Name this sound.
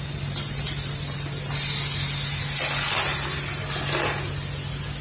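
fizzing soda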